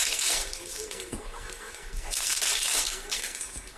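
Foil wrapper of a trading card pack crinkling and tearing as it is opened by hand, in two bursts: one about half a second in, another between two and a half and three seconds in.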